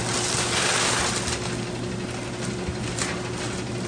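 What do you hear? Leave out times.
Brown honeycomb packing paper crinkling and rustling.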